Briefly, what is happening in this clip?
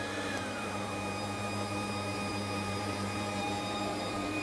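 Bosch stand mixer running steadily, whipping cream that is thickening toward stiff.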